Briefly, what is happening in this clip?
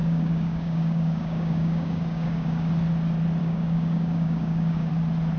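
Bass boat's motor running with a steady hum, over a constant rush of noise.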